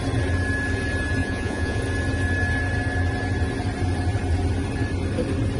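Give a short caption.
Helicopter's turbine engines and rotor running steadily, heard from inside the cabin at the open door: a constant loud low drone with a steady high whine.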